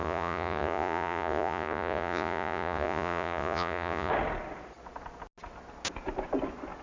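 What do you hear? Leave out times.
Electric motors of Claude Shannon's Theseus maze machine running under the maze floor, their whirr rising and falling in pitch as they drive the electromagnet carriage.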